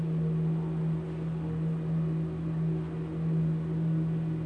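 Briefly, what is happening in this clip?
A steady low hum on one held pitch.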